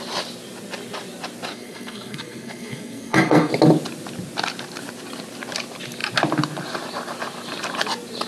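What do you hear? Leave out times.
Cardboard and plastic toy packaging being handled and torn open: irregular crinkling, tearing and scraping.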